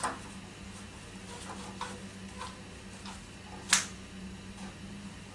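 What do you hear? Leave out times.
Wooden Venetian blinds being lowered and closed by their cord: a few sharp clacks and rattles of the slats.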